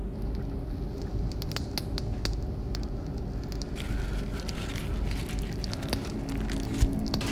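Thin wood kindling catching fire, with scattered crackles and pops that grow denser about halfway through as the flames take hold, over a low steady rumble.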